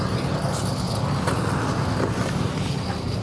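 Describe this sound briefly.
Portable concrete mixer's engine running steadily, with a few short knocks on top.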